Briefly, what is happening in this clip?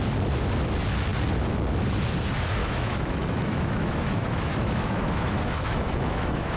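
Yamaha MT-07's parallel-twin engine revving under hard acceleration.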